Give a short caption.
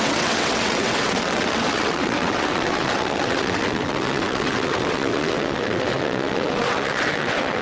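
Jet aircraft roaring past low overhead.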